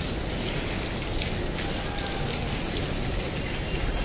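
Steady hiss and patter of water, with faint scattered drips and splashes.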